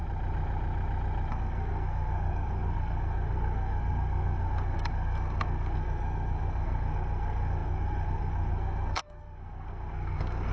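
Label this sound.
rifle shot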